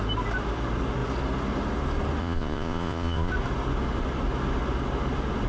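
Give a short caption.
Car cabin road noise: a steady low engine and tyre rumble as the car pulls away from a near stop and speeds up to about 30 mph.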